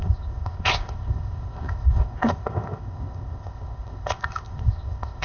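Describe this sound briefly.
Eggs being cracked into a stainless steel bowl: a handful of sharp taps and shell crunches.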